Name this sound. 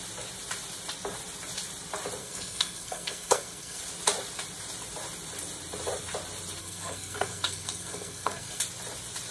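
frying pan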